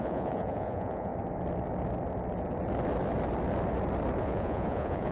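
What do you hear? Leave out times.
Paramotor's two-stroke engine and propeller droning steadily in flight.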